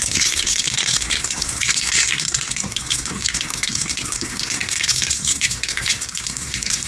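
Water running from a wall-mounted chrome sink tap, gushing and splashing with many crackling drops. The sound weakens near the end as the stream thins.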